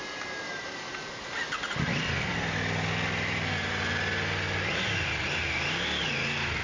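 Motorcycle engine cranked and starting about one and a half seconds in, then running with a few rises and falls in revs.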